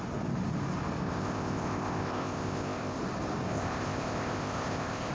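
Steady rushing, rumbling background noise that swells in just after the start and then holds level.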